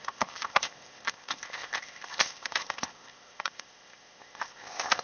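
Irregular sharp clicks and crackles, with a quieter stretch in the middle, from hand handling of a freshly landed snakeskin gourami on the fishing line.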